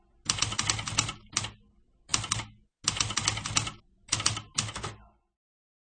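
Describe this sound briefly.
Mechanical typewriter keys being struck in quick bursts of several keystrokes each.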